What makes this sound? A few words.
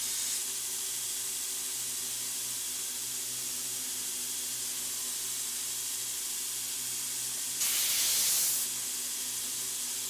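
belt grinder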